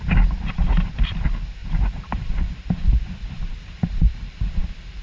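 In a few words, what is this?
footsteps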